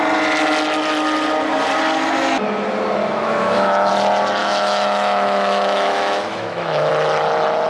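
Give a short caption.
Racing car engines at high revs as cars lap the circuit, a BMW M3 and a Dodge Viper among them. The pitch climbs and drops with throttle and gear changes. The sound breaks off abruptly several times as one pass gives way to the next.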